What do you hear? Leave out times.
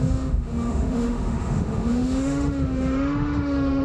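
Jeep Wrangler's engine revving hard under load in soft sand.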